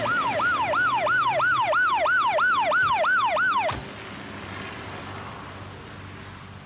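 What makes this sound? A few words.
police siren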